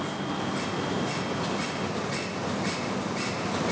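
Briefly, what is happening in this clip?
Printing press running in a print works.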